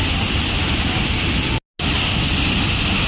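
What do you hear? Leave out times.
Large waterfall crashing onto rocks.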